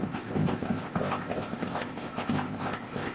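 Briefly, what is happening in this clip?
A train of BR Mark 1 passenger coaches rolling past, wheels clattering steadily over the rail joints.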